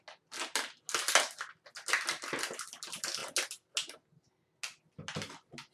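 Plastic toy packaging crinkling and crackling as it is handled and torn open, in irregular bursts that are busiest in the middle.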